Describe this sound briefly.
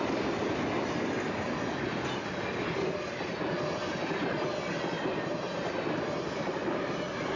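Freight cars of a long train, covered hoppers and tank cars, rolling past close by: a loud, steady rumble of steel wheels on rail with a regular clickety-clack.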